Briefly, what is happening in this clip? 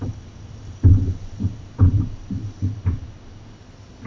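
Small waves slapping against the hull of a Native Watercraft Slayer Propel 10 kayak.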